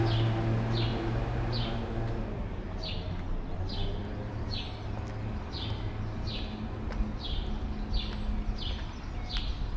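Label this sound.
bird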